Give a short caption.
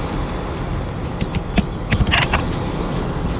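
Motorboat engine running under a steady low rumble, with wind buffeting the microphone and a few short knocks.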